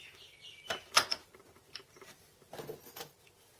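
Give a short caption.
Metal clicks, clinks and rattles of hand tools and bolts being worked on a machine's motor mount.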